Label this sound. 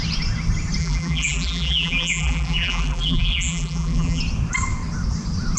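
turkey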